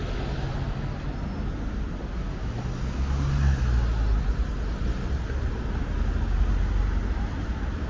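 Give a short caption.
Road traffic on a city street: the steady noise of cars passing.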